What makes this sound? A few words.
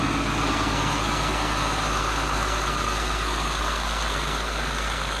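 tractor engine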